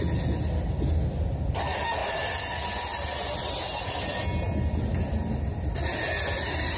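Loaded coal cars rolling past, their steel wheels squealing and hissing against the rail over a steady low rumble. The screech swells strongly about one and a half seconds in and again about five and a half seconds in, fading between.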